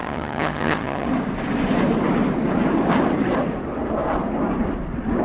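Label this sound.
jet aircraft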